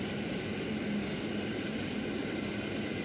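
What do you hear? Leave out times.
Heavily loaded open freight wagons rolling past, with a steady rumble of steel wheels on the rails.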